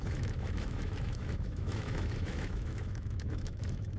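Car driving on a rough dirt track, heard from inside the cabin: a loud, steady rumble of tyres and suspension with scattered knocks and ticks.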